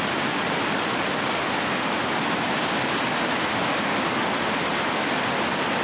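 Whitewater rapid rushing: a steady, even wash of river noise with no single splash standing out.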